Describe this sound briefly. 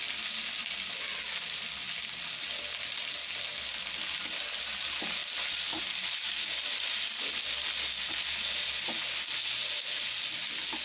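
Sliced red onions sizzling steadily in hot oil in a frying pan, with short scrapes and taps as they are stirred.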